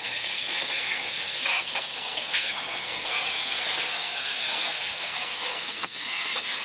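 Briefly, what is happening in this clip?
A pressurised jet hissing loudly and steadily, with a few brief dips, as debris from the old gasket is blasted off the aluminium oil pan of a Northstar V8.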